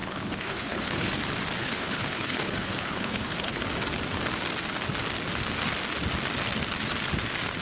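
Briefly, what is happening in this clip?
Steady typhoon rain falling on a city street, with a low rumble of traffic underneath.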